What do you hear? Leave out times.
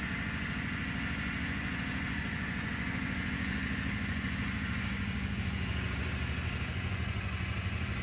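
Triumph Thunderbird Storm's parallel-twin engine idling on its standard exhaust at a cold first start.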